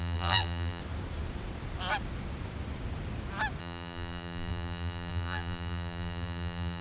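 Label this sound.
goose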